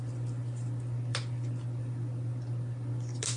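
Two short clicks, a faint one and then a louder one near the end, as a small bottle of acrylic craft paint is handled, over a steady low hum.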